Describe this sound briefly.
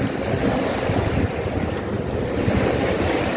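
Small waves of the Gulf of Finland lapping and breaking on a sandy, stony shore, with wind buffeting the microphone. A steady low hum comes and goes over the wash.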